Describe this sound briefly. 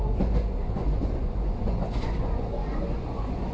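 Toden 7700 series tram running along its track, heard inside the car: a steady low rumble of the running gear and wheels, with a few sharp clicks from the wheels on the rails.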